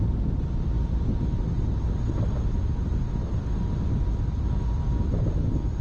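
Dodge Charger SRT 392 cruising at highway speed: steady wind buffeting on the outside microphone over road and tyre noise, with a faint steady high whine.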